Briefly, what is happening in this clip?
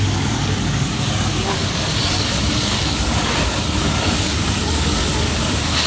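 Drum-type peanut roasting machine running with a steady low hum while roasted peanuts pour from the turning drum down a metal chute in a continuous stream.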